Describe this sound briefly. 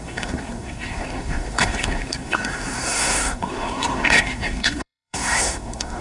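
A knife cutting and scraping through cooked beef head meat and bone in a metal tray.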